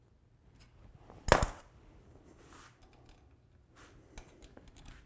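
Hand-handling noises of hardware being fitted to a snowmobile suspension rail: one sharp clack a little under one and a half seconds in, followed by a few lighter taps and clicks.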